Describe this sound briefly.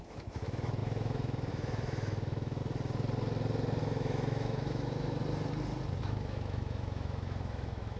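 Motorcycle engine running under way, with a steady low drone.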